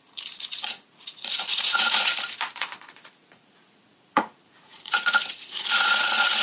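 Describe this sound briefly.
Jolly Pong puffed wheat cereal poured into an empty plastic blender jar, the light pieces rattling against the plastic.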